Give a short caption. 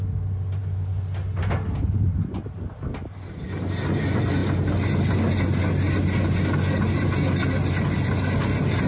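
Hitachi Zaxis 200 hydraulic crawler excavator's diesel engine running close by, with a dense metallic clatter.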